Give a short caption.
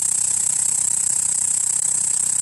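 Cicada singing.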